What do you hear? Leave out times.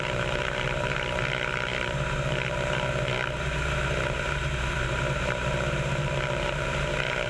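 Biplane's piston engine running steadily in flight, a constant drone with a stack of steady tones, under heavy wind rush across the wing-mounted camera in the slipstream.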